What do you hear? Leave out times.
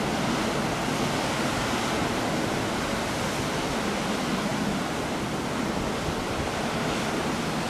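Heavy surf of a typhoon-stirred sea breaking on rocks: a steady rush of white water.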